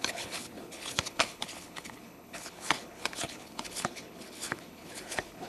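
Cardboard basketball trading cards being flicked and slid one at a time off a hand-held stack, making a string of light, irregular clicks and brushing sounds a few times a second.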